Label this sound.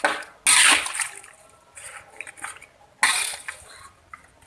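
spatula and wok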